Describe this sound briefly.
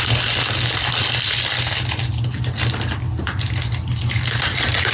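Clear plastic snack wrapper crinkling as it is handled, in three spells of rustling with quieter stretches between, over a faint steady low hum.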